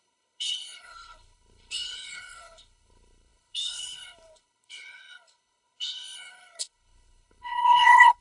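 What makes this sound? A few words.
cat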